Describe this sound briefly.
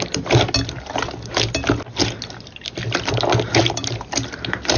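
Hands squeezing and kneading a large mass of glossy metallic slime: wet squelching with dense crackling pops from trapped air bubbles.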